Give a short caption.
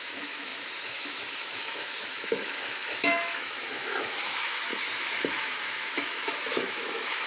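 Mutton pieces sizzling in a metal pot over a wood fire while a steel spoon stirs them, clinking and scraping against the pot.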